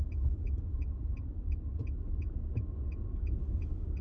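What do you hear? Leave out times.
Inside a car's cabin driving through a blizzard: a steady low rumble of engine and road.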